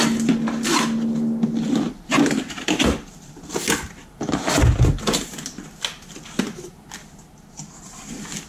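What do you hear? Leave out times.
Cardboard packaging being opened and handled.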